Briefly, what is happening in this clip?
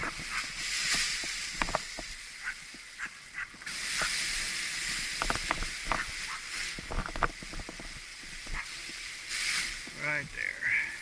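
Wind buffeting the action camera's microphone in repeated loud surges, mixed with rustling and sharp snaps of an Edel Power Atlas paraglider wing's nylon fabric and lines as it is kited overhead.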